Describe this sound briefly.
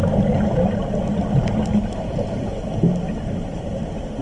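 Scuba diver's regulator breathing heard underwater through a camera housing: a low, muffled bubbling rumble of exhaled air, broken by four short hisses of inhaled breaths.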